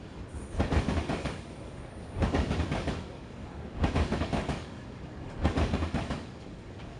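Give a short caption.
Freight train of tank cars rolling past close by.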